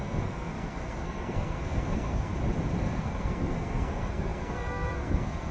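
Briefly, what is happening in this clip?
Wind buffeting an open microphone with a steady low rumble, over the wash of choppy sea against a seawall.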